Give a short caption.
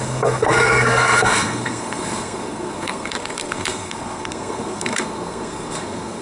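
Dishes and utensils clattering.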